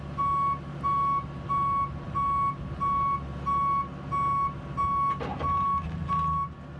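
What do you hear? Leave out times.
Ford F550 bucket truck's 6.8-litre V10 gas engine running.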